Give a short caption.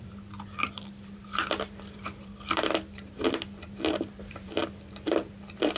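Slate pencil chips being bitten and chewed close to the microphone.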